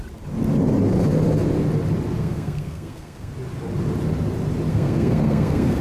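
Sliding chalkboard panels rumbling in their vertical tracks as they are pushed up and down, in two long runs: one from about half a second in to about three seconds, and a second from about three and a half seconds on.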